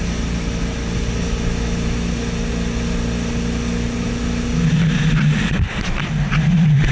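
Single 320 hp Volvo Penta engine of a 2005 Regal Commodore 2665 cruiser running steadily under way, with wind on the microphone and water rushing past. The engine note grows louder about five seconds in, with a few buffets of wind.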